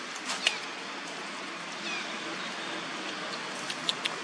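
Macaques giving a few short, high squeaks, one falling in pitch about two seconds in, over a steady background hiss.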